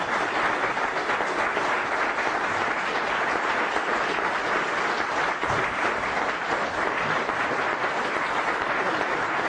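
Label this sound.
applause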